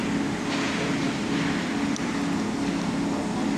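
Ice rink ambience during play: a steady low mechanical hum, with skate blades scraping across the ice in short swells and a faint click a little past one and a half seconds in.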